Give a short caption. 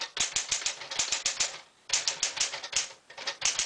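Smith-Corona Sterling manual portable typewriter being typed on fast.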